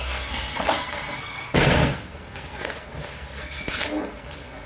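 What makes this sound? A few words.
door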